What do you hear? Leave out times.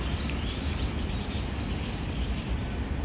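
Small birds chirping over a low, steady outdoor rumble.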